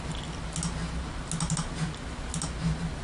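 Computer mouse buttons clicking: a single click about a second in, a quick run of three soon after, then a double click, over a faint steady low hum.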